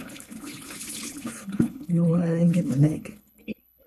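Water running from a bathroom tap into the sink during face washing, cutting off about three and a half seconds in. A voice sounds briefly over it near the end.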